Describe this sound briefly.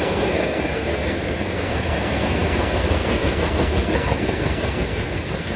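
Covered hopper cars of a long freight train rolling past close by: a steady rumble of steel wheels on rail that swells and fades as the cars go by.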